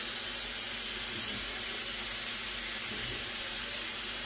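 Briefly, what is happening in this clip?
Focus Seiki TP-750 CNC vertical machining center running.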